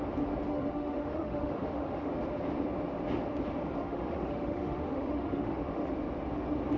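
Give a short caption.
PHX Sky Train, a rubber-tyred automated people mover, running at steady speed along its guideway, heard from inside the car: an even running rumble with a constant low hum.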